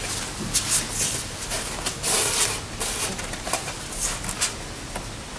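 Heavy black Stonehenge paper rustling and brushing in short, scattered rushes as folded signatures are opened and hand-sewn with linen thread.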